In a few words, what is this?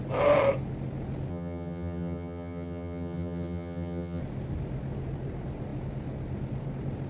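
sheep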